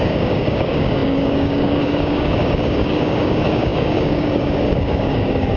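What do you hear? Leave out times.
Car engine under way on a winding road.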